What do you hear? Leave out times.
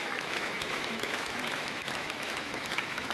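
Audience applauding, a steady, dense clapping throughout, with a few faint voices mixed in.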